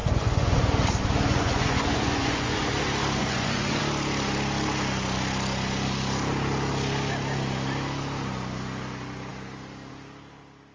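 A pickup truck's engine revving hard and steadily as it pushes through deep mud. The drone fades out near the end.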